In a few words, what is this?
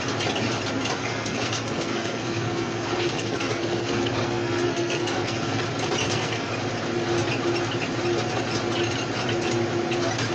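tractor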